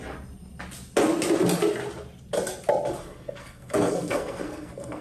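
Loud knocks and clatter of hard objects being moved or bumped, in four clusters over about three seconds, each trailing off with a short ring.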